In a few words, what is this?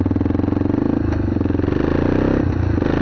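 ATV engine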